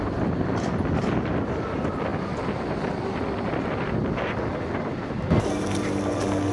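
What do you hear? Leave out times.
Wind buffeting the Garmin Virb 360 camera's microphone as it is carried at riding speed on a monopod, a loud, even rushing noise mixed with road rumble.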